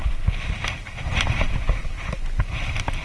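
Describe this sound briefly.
Irregular knocks and clatter of a landing net and fishing rod being handled against a boat's gunwale while a fish is landed, over a low steady rumble.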